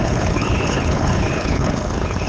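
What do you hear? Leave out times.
Paramotor engine and propeller running under heavy wind rush on the microphone.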